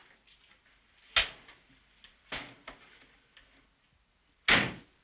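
Kitchen handling noises: a few sharp knocks and clatters as a cupboard door and crockery or pots are handled. The loudest come about a second in and again near the end.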